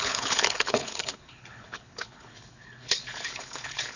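Boiling water pouring off half-cooked basmati rice through a perforated steel colander, with a couple of sharp knocks in the first second. The rushing water stops about one and a half seconds in, leaving faint scattered clicks.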